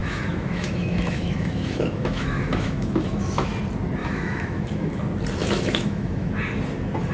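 Fingers mixing and scooping rice with thin lentil dal in a steel plate: wet squelching and dripping with light scrapes against the metal, louder about five and a half seconds in. A steady low hum runs underneath.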